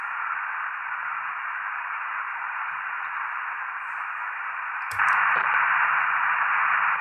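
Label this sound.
radio receiver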